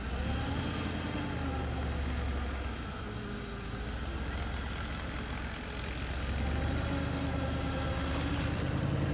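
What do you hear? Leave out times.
ZIL-131 6x6 truck engine working under load as the truck crawls over steep off-road ground.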